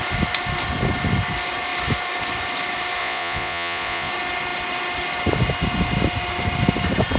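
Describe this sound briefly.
HCC 150A hydraulic metal-chip briquetting press running.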